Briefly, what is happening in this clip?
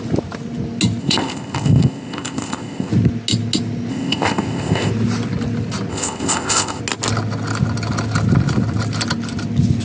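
Metal clinking and jangling of lug nuts and a lug-nut tool as the nuts are turned off a car wheel by hand. There are scattered sharp clicks over a steady low hum.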